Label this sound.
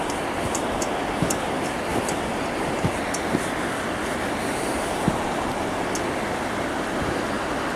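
river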